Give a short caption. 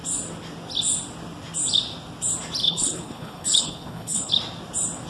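Small sparrow chirping.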